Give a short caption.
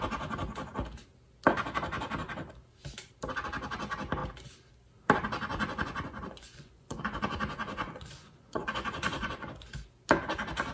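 A round scratcher tool scraping the coating off the number spots of a scratch-off lottery ticket, in repeated strokes.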